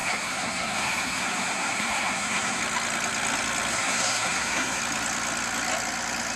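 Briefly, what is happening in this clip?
Vintage crawler bulldozer's diesel engine running steadily as the machine pushes soil with its blade.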